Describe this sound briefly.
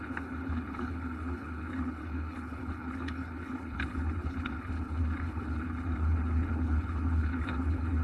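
Bicycle ride heard through a bike-mounted camera's microphone: a steady heavy low rumble of wind and road vibration.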